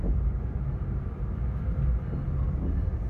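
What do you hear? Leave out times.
Steady low rumble and hum of a Metrolink commuter train running along the tracks, heard from inside the passenger car.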